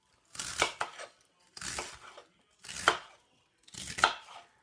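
Chef's knife slicing through Napa cabbage leaves onto a wooden cutting board, four strokes about a second apart.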